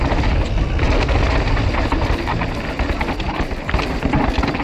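Mountain bike descending a downhill trail: tyres running over dirt and rock, with the chain and frame rattling and clattering, and wind rumbling on the action camera's microphone.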